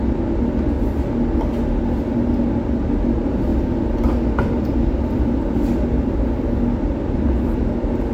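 A few faint clicks and, near the end, one short scrape as a thin metal pry tool works at the edge of a 2.5-inch hard drive's cover, over a steady low background hum.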